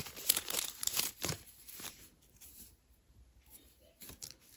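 Plastic sample bag crinkling and rustling as it is handled and opened, dying down after about two seconds.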